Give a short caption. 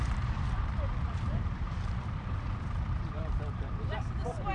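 Wind rumbling on the microphone in an open field.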